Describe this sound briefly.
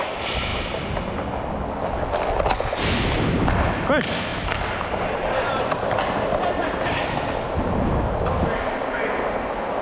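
Inline hockey play: skate wheels rolling on plastic sport-court tiles.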